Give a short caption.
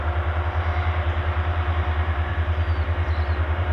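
Diesel locomotives hauling an empty grain train on approach: a steady low engine drone with a fast even pulse and a fainter steady hum above it, slowly growing louder.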